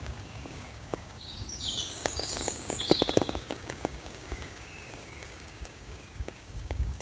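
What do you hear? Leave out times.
Rain dripping onto a thin DD Superlight tarp overhead as scattered irregular taps.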